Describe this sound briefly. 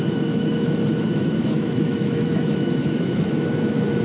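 Steady cabin noise of a Boeing 737-700 in flight, heard from a seat over the wing: a dense rush of airflow and the CFM56-7B engines' drone, with a steady hum and fainter higher whines held above it.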